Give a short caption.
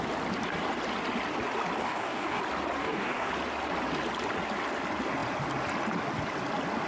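Shallow stream of water trickling and gurgling steadily over rocks and pebbles, with a few sharp clicks scattered through.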